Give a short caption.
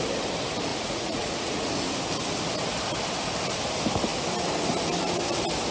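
Indoor fountain jets splashing steadily into a shallow pool, a constant rushing hiss of falling water.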